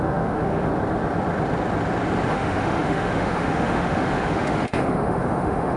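Steady outdoor background rumble picked up by a compact camera's built-in microphone, with no distinct event in it. It cuts out for a split second twice, at the start and about four and a half seconds in.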